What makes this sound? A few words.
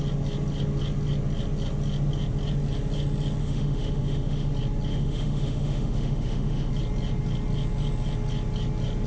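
crane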